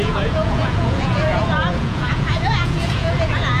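Several people talking at once in the background over a steady low rumble of street traffic.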